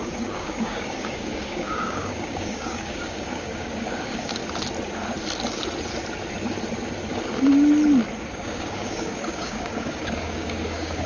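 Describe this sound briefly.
Steady trickle of a small stream, under a thin, steady high whine.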